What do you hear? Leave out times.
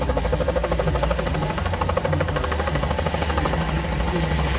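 Light single-engine helicopter lifting off into a low hover at takeoff power: the turbine's steady whine under a rapid, even beat from the main rotor blades.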